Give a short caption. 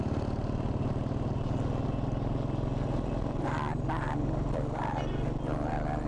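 Motorcycle engine running steadily while riding, a low continuous drone.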